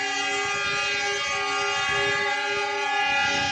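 Diesel locomotive horn sounding in one long, loud, unbroken blast, several notes together that shift in and out, over the rumble of the oncoming train.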